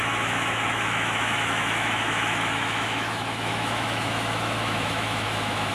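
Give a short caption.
Tractor-driven wheat thresher running steadily while straw is fed in: a loud, even machine drone with a strong low hum, the tractor engine and the thresher's drum and blower together.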